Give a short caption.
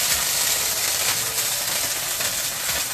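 Hot cooking oil sizzling steadily in a skillet after salmon fillets have been seared in it.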